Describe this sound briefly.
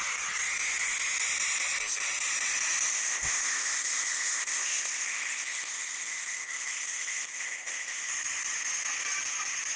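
Ghost box (spirit box) sweeping radio frequencies: a steady, loud hiss of radio static with a few faint clicks.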